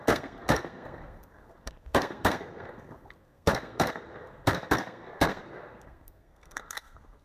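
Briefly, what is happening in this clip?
Stag 3G AR-15 rifle firing rapid semi-automatic shots in quick strings of several shots each, with short pauses between the strings.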